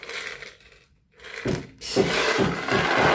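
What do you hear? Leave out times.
Small clear glass crystals rattling and clinking against each other and the wooden box they are poured and shaken into.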